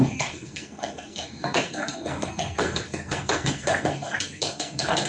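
Small spice mill being twisted to grind nutmeg over a pan: a faint, quick run of irregular clicks and rasps.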